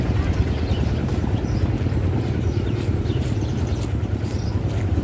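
A small engine running steadily with a low drone, and faint scattered clicks above it.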